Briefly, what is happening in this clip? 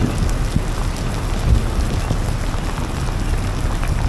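Steady rain falling on a wet street, an even hiss with occasional sharp ticks and a few low thumps.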